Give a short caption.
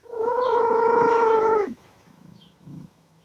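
A cat calling over and over.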